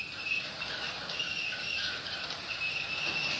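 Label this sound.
insect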